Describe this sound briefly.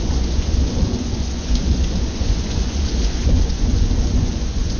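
Thunderstorm: rain falling steadily with thunder rumbling underneath.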